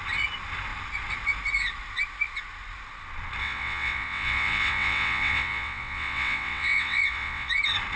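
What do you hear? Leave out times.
Wind buffeting and road rush on the microphone of an action camera riding with a bunch of road cyclists.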